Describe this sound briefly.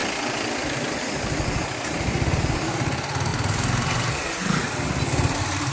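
Yamaha motorcycle engine running under way in fourth gear at about 30 km/h, with wind noise.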